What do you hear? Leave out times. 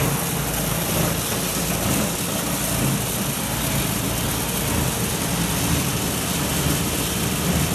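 Coaxial-cable processing machinery running: a loud, steady mechanical drone with a constant hum and hiss.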